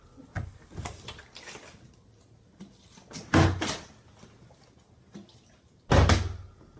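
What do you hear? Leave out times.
Partly filled plastic water bottle flipped and landing on a wooden table.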